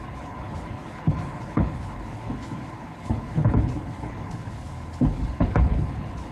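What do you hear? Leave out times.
Aerial fireworks shells bursting: a string of sharp booms, about eight in all, some coming in quick pairs.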